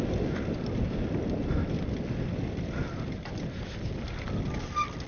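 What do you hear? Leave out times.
Mountain bike descending a dirt trail at speed.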